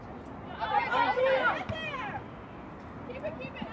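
Several voices shouting at once at a soccer game, starting about a second in and lasting about a second and a half, with fainter calls near the end.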